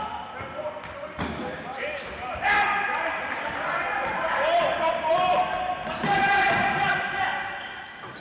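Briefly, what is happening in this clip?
Live basketball game sound in an echoing gym: a ball bouncing on the court, with scattered sharp strikes. Calls and shouts from players and crowd come and go in waves.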